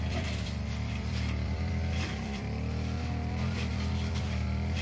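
Two-stroke 328 brush cutter running steadily at cutting speed, its short blade slashing through tall grass and weeds, with small hits and rustles as stems are cut.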